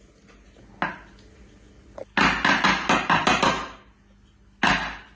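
Glass baking dish full of batter knocked down on a marble countertop: one light knock, then a quick run of about eight sharp knocks and one last knock, to settle and level the batter.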